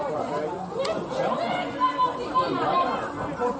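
Several people's voices chattering and calling out at once, overlapping with no pause, with one short sharp knock about a second in.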